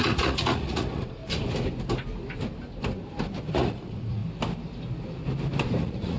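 Pigeons cooing softly, with a quick run of sharp clicks and rustles in the first second and scattered single clicks after.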